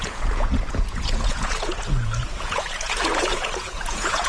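Shallow river water splashing and trickling over rocks, an irregular crackle of small splashes, with a low rumble on the microphone.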